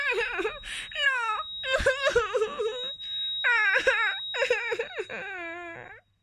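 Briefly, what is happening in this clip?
A child's high-pitched voice wailing and sobbing in a string of falling cries, acting out grief.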